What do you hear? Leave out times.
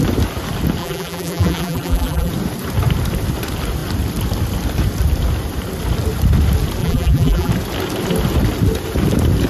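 Thunderstorm arriving: gusty wind rumbles irregularly against the microphone over a steady hiss of rain.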